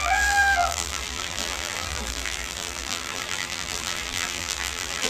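Rain pattering steadily on a corrugated metal roof, a dense hiss full of small drop ticks. A cat gives one short meow at the very start.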